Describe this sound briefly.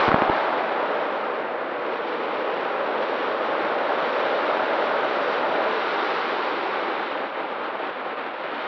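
Loud rush of wind and propeller wash on the onboard camera's microphone of a Multiplex Easy Glider Pro RC motor glider while its electric motor runs at power.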